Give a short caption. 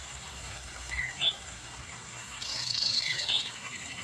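Songbirds calling over a shallow stream flowing across rocks.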